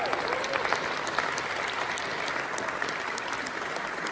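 Concert audience applauding after a wind ensemble performance, with a few cheers in the first second; the applause slowly dies down.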